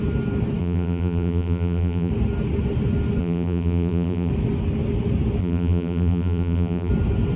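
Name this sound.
rumble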